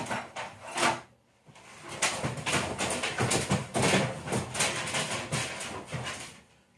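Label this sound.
handling noise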